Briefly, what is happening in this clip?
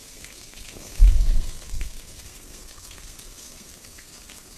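Water rushing over a spillway: a steady hiss.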